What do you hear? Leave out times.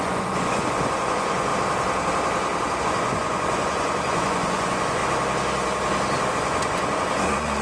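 A boat's engine idles steadily throughout.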